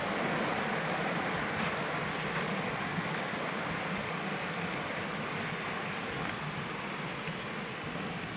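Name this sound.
creek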